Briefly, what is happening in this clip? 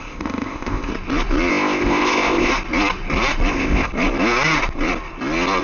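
Two-stroke Honda dirt bike engine ridden up a steep, rocky single-track climb.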